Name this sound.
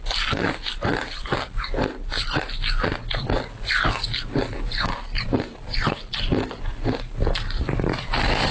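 ice chewing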